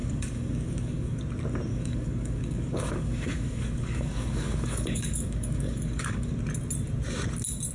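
Pug chewing a hard chew treat: irregular small crunches and clicks, with one sharper click about seven and a half seconds in.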